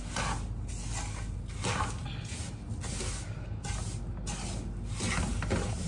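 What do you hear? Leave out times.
Wooden spoon stirring a dry, crumbly panjiri mix of roasted semolina and ground dry fruits in a large metal pan, a steady shuffling scrape with irregular knocks of the spoon against the pan.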